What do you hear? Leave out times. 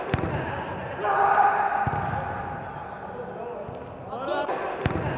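A futsal ball kicked hard on an indoor court.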